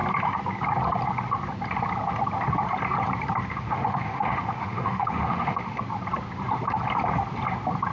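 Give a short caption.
Water lapping and gurgling against a kayak's plastic hull as it glides on a river.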